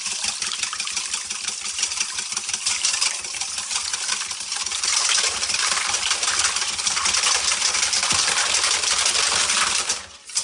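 Wire balloon whisk beating pancake batter in a stainless steel bowl: a fast, continuous rattle of the wires against the metal, with a short pause near the end.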